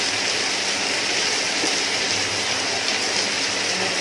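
Butter sizzling steadily in a kadai with garlic, ginger, green chillies and freshly added chopped onion frying in it.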